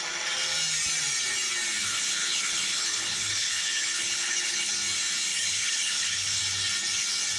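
Electric angle grinder switched on, its whine rising as it spins up, then grinding metal with a loud, steady noise.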